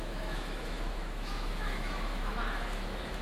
Walk at the station, From the station hall to the station platform, The train runs through